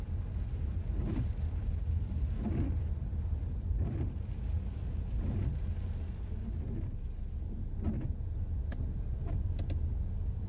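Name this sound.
car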